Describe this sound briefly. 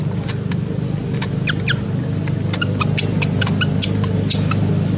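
Long-tailed macaques giving short, high-pitched squeaks scattered throughout.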